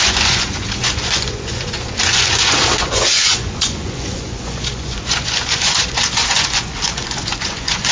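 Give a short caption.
Masking paper and tape being handled while a shutter is wrapped and taped down: irregular crinkling and rustling.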